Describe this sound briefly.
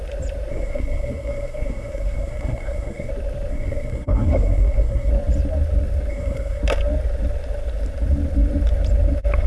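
Muffled underwater rumble, as heard by a camera submerged in the sea, with a steady mid-pitched hum running through it and a few faint knocks.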